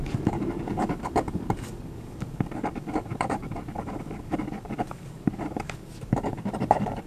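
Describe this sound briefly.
Sakura Pigma Micron fineliner nib scratching and tapping on paper in many short, irregular strokes while tiny figures are sketched.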